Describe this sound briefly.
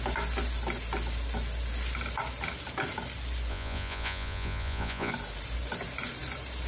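Chopped onions, garlic, ginger and green chillies sizzling in oil in a non-stick frying pan while a wooden spatula stirs them, with scattered short scrapes and taps of the spatula against the pan.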